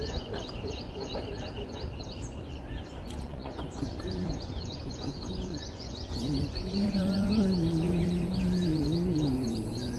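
Small birds chirping in a rapid, continuous high series. In the second half a low, wavering pitched call rises and falls for a few seconds and becomes the loudest sound.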